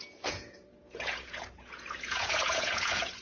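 Handfuls of wet collard greens lifted out of a sink of rinse water and dropped into a stainless steel bowl: water splashing and dripping in uneven bursts, the loudest stretch about two and a half seconds in.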